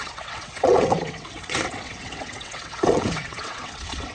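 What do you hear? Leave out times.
Water running from a garden hose into a pot and being poured over diced watermelon, with hands splashing and sloshing the cubes in the water as they are washed.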